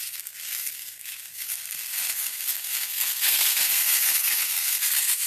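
Thin plastic bag crinkling and rustling as it is handled and pulled open, louder from about three and a half seconds in.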